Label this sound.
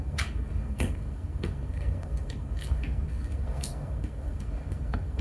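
slime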